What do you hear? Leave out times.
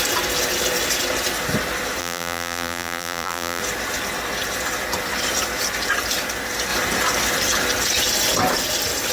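Kitchen tap running into the sink during dishwashing, a steady water hiss, with a few clinks and knocks of dishes.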